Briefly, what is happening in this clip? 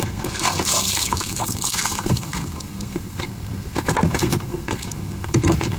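Scattered light clicks and knocks of a fisherman's hands working a handline and hooks on a small outrigger boat, over a low wash of water against the hull. A few sharper knocks stand out among the clicks.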